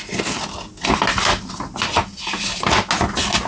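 A folded paper quick start guide being unfolded in gloved hands: irregular paper rustling and crinkling, with sharp crackles about a second in and again about two and a half seconds in.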